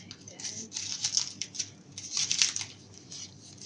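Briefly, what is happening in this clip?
Shiny purple plastic ribbon crinkling and rustling in short, irregular bursts as hands pull and fluff its loops into a pull bow.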